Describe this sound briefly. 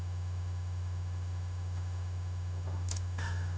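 A steady low hum.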